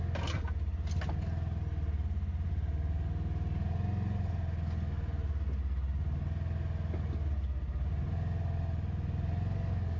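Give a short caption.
Polaris Ranger Highlifter XP 1000 side-by-side's twin-cylinder engine running steadily at low speed as it drives out of a creek bed. There is a deep, steady rumble and a few sharp knocks.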